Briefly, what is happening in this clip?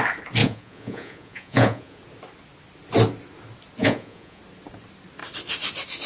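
Hands handling small plastic figurines, slime and a balloon on a tabletop.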